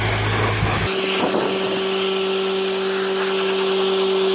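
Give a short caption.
Pressure washer running steadily, a constant pump hum under the hiss of the high-pressure water spray.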